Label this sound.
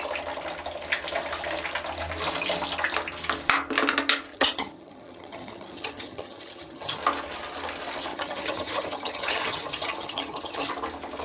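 pouring water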